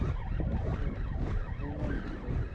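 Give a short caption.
Low, steady rumble of wind buffeting the microphone aboard a boat at sea.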